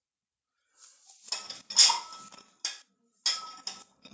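A loaded 60 kg barbell clinking and rattling as it is hoisted from the hips up onto the shoulders. Its loudest clatter comes about one and a half seconds in, and a brief metallic ring sounds twice.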